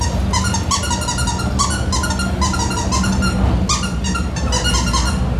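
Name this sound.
puppy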